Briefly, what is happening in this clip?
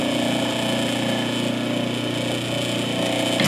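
Industrial sewing machine stitching a zipper tape to fabric: a steady motor hum with a fast, even stitching rattle.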